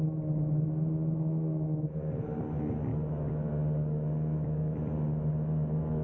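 Go-kart motor running at speed, heard from the driver's seat, with a steady, nearly unchanging pitch as the kart goes through a corner on an indoor track.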